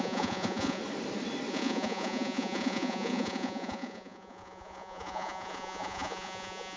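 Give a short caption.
Long rake of covered steel-coil freight wagons, behind a Class 66 diesel, rolling past: steel wheels rumbling and clattering over the rail joints.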